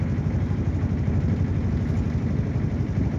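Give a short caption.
The engine and road noise of a moving road vehicle, heard from inside the cabin.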